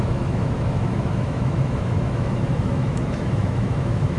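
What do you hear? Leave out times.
Steady low hum with hiss.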